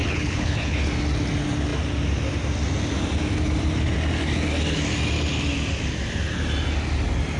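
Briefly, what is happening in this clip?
Road traffic passing close.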